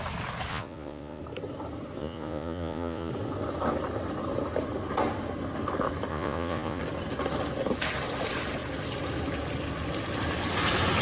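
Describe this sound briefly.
Off-road 4x4's engine running at low speed on a rocky trail, with scattered sharp knocks and clunks.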